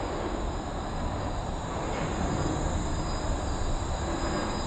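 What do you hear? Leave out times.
Wuppertal Schwebebahn suspended railway train running: a steady rumbling roll with a fixed high whine, growing gradually louder.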